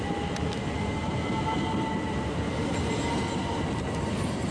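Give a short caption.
Class 375 Electrostar electric multiple unit moving past on the platform road: its traction motors give a whine that rises steadily in pitch as it gathers speed, over a continuous rumble of wheels on rail, with a steady high hum above.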